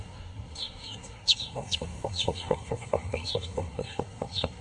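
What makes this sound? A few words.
chicken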